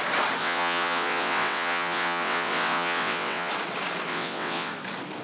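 Audience applauding, a dense patter of many hands that dies away near the end.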